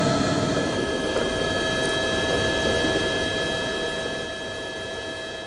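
A steady machine hum over hiss, with a few thin steady tones. It fades a little toward the end, then cuts off abruptly.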